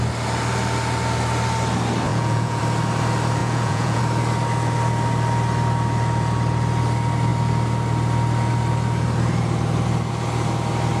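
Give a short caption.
Steady drone of a Cessna 182RG's six-cylinder Lycoming piston engine and propeller in level cruise, heard loud from inside the cabin.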